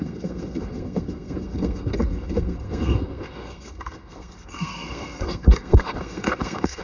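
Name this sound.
golf cart brake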